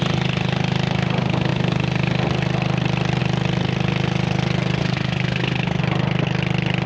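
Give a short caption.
Small boat's engine running steadily at cruising speed, a constant drone with no change in pace, over the rush of water along the hull.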